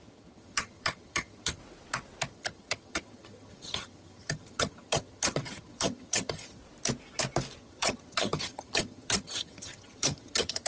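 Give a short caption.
Slime being squeezed, pressed and stretched by hand, its trapped air bubbles popping.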